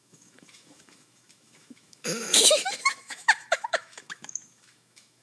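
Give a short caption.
A person laughing in two bursts.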